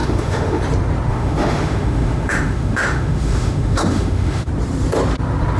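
About five sharp finger snaps at uneven intervals over quiet room noise.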